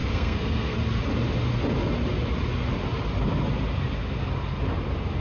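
R46 subway train pulling away into the tunnel: a steady low rumble of wheels on the rails and running gear that eases off slightly as it recedes.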